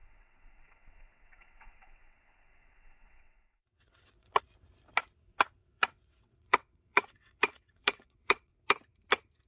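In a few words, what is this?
hatchet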